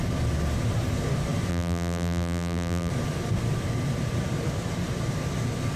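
Bombardier APM-100 people-mover train running along its guideway, heard from inside the car: a steady low rumble with a constant high whine, and one short click about halfway through.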